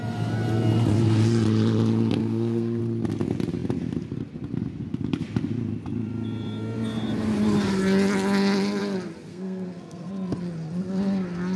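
Rally cars at speed on a gravel stage. The engine holds a steady high note for the first few seconds, then rises and falls with gear changes and throttle lifts. Loose stones clatter and crackle under the tyres.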